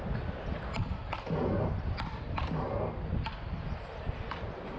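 A rally of sharp ball hits on solid paddle rackets, about one a second, some louder and some fainter.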